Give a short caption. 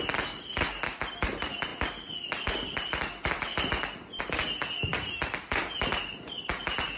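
Rapid-fire aerial firework barrage.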